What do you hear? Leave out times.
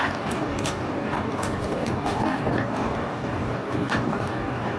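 Scattered clicks and knocks of small hard objects being handled.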